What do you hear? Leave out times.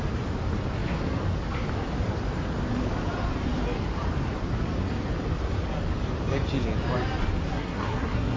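Airport terminal ambience: a steady low rumble.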